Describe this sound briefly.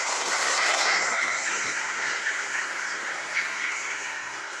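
Congregation applauding.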